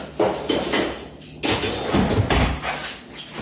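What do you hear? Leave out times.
Kitchen utensils and cutlery clattering, with repeated knocks and clicks, as a bigger kitchen knife is fetched.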